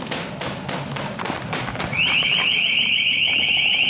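Scattered clicks and taps, then about halfway through a loud, high-pitched alarm tone starts, pulsing rapidly and steadily.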